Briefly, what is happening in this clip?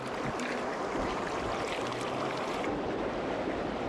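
Steady rush of a mountain river's current flowing around the wading angler.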